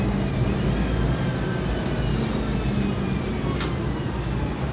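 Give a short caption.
Loud Volvo B10M single-decker bus heard from on board: its underfloor diesel runs under load with a steady rumble, and a faint whine slowly rises and falls in pitch as the bus picks up speed and changes gear.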